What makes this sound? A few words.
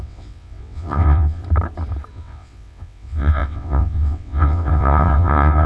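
paintball marker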